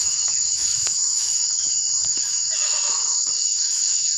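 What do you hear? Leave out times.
Steady, high-pitched chorus of insects such as crickets.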